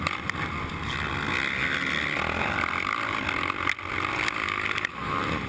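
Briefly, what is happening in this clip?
Four-stroke racing quad's engine running hard, heard from a camera mounted on the quad, mixed with a loud steady rushing noise.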